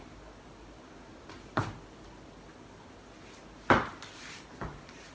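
A few short knocks in a quiet room, the loudest about four seconds in.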